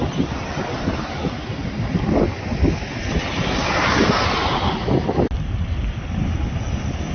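Cars driving past close by, tyre and engine noise swelling and fading as one passes about three and a half seconds in and another near the end, with wind buffeting the microphone.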